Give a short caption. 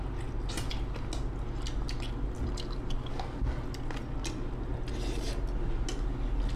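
Close-up eating sounds of people chewing chicken curry and rice eaten by hand: wet chewing with many short mouth clicks and smacks.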